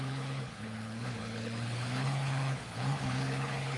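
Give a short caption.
Straight-piped 12-valve Cummins inline-six diesel in a Blue Bird school bus, revving hard under load as the bus pushes through mud, the revs dipping and climbing back several times; it sounds stuck.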